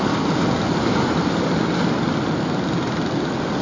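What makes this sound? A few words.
boat engine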